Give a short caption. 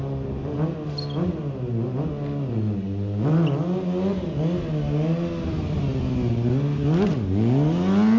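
Stunt motorcycle engine revving up and dropping back over and over as it is ridden hard, with three high falling screeches of tyre squeal spread through the run.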